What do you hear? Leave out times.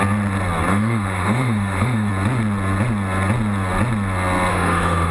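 A 2002 Honda CR250 dirt bike's single-cylinder two-stroke engine runs at a steady pitch under the rider.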